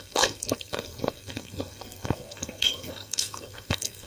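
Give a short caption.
Close-miked chewing of Maggi instant noodles: a steady run of short, irregular mouth clicks.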